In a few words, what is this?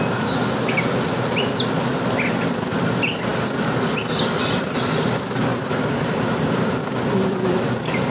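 cricket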